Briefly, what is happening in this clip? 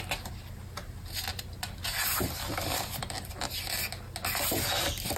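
Pages of a picture book being turned by hand.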